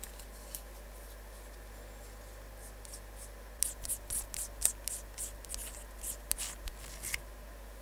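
Hands assembling a small RC car shock absorber: a run of light clicks and scrapes of the small parts about four to seven and a half seconds in, and one sharper click near the end, over a low steady hum.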